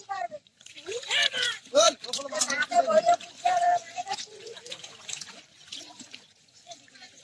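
Several people's voices calling out over the slosh and trickle of shallow muddy water as people wade and grope through it by hand. The voices drop away about halfway through, leaving quieter splashing and small sloshes.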